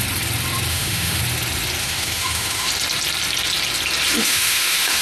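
Coarse onion, garlic, ginger and green chilli paste sizzling in hot oil in a kadhai, with a metal ladle stirring and clicking against the pan. The sizzle grows brighter about three seconds in, and a low hum fades over the first two seconds.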